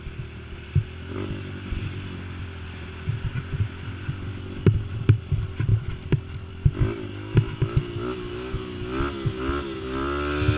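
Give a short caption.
Youth ATV engine running hard on a rough trail, its revs rising and falling with the throttle, with frequent knocks and rattles from the bumpy ground.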